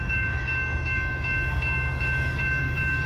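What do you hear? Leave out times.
Grade-crossing bells ringing steadily over the low rumble of an approaching diesel train.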